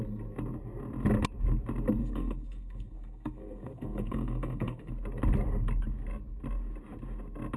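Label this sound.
wind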